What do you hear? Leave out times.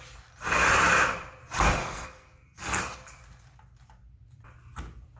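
Cordless drill running in two short bursts against a steel garage-door reinforcement strut.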